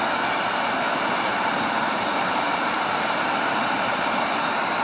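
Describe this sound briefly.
Electric heat gun running with a steady rush of blown air, heating HDPE plastic and a filler stick for a plastic weld.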